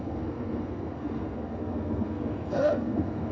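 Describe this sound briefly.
Steady rumble and hiss of a moving passenger vehicle's cabin.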